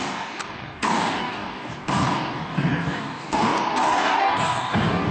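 A racquetball rally: the ball cracks off racquets and the walls in a series of sharp hits about a second apart, each ringing out in the long echo of the enclosed court.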